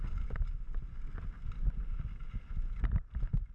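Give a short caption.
Wind buffeting the microphone of a camera on a mountain bike descending a dirt and gravel trail, a loud steady rumble. Sharp clicks and knocks come through it many times as the bike rattles over stones and bumps.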